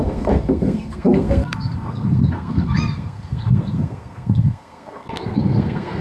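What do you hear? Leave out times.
Birds calling repeatedly in short, irregular calls.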